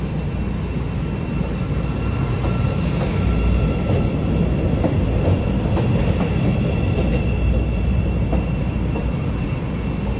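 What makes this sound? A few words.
subway train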